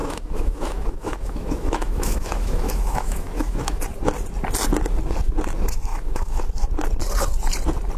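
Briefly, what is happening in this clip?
Chunks of crumbly purple refrozen ice being bitten and chewed close to a lapel mic: a dense, continuous run of crisp crunches.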